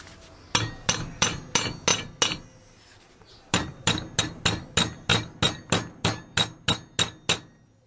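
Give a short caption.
Steel hand tools working on the steel bottom hook block of a manual chain hoist: scattered metal clicks and clinks as pliers fit a pin.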